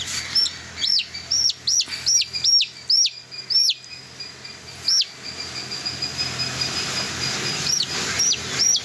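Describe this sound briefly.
A young chicken chick peeping loudly and over and over while held in the hand.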